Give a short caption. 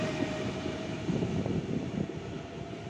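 Double-deck regional electric train running past the platform close by: a steady rumble of wheels on rails.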